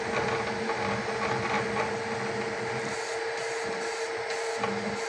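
FLsun Super Racer delta 3D printer printing: its motors whir in shifting low tones as the arms move the print head, over a steady hum and fan hiss.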